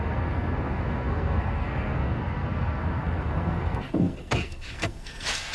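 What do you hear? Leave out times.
Steady low rumble of city traffic.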